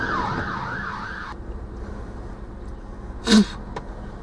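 An ambulance siren on its fast yelp setting, heard from inside a car: the pitch sweeps up and down about two and a half times a second, then cuts off about one and a half seconds in. Steady car running noise follows, with one brief loud sound about three and a half seconds in.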